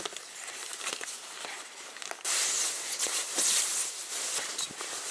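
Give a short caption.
Nylon sleeping pad, stuff sack and bedding rustling and crinkling as they are handled.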